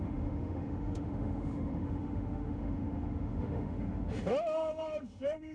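Loud, steady rumble of a moving car heard from inside the cabin; near the end a man starts singing loudly in long held notes.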